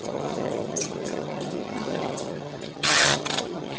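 Indistinct background voices with a few light clicks, and a short loud burst of hiss about three seconds in.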